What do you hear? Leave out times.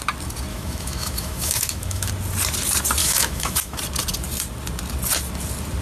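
Hands packing stationery into a cardboard mailer box: plastic-wrapped items crinkling, paper rustling and many small sharp clicks and taps as rolls of washi tape, pens and packets are set in and shifted, over a low steady hum.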